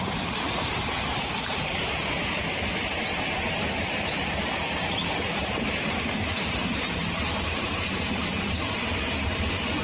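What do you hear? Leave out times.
Steady outdoor background hiss with scattered short, high chirps from small birds.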